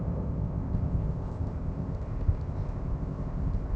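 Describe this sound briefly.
Steady low background rumble, with no speech over it.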